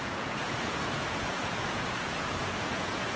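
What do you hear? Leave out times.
Shallow rocky river rushing over stones and through small rapids: a steady, even rush of water.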